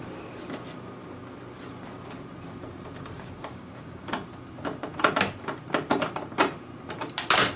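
Screwdriver clicking and scraping against the sheet-metal chassis of a Power Mac G4 tower while a power supply screw is worked loose by feel. Quiet at first, then a run of irregular clicks and taps from about halfway in, loudest near the end.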